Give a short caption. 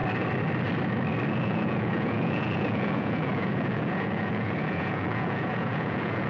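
Roar of a tornado's wind.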